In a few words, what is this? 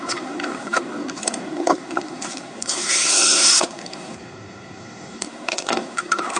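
drill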